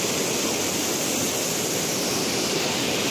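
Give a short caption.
Fast river water rushing and churning over rocks in rapids, a loud, steady rush of white water.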